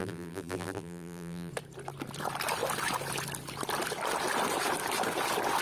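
Plastic toy bus being swished and scrubbed in a tub of muddy water, sloshing and splashing, starting about one and a half seconds in. Before that, a low steady hum and a few clicks of plastic toys in a basket.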